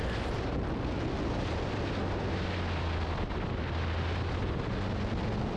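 Alfa Romeo 4C's turbocharged 1.75-litre four-cylinder engine running steadily under way, under a steady rush of wind on an exterior-mounted microphone.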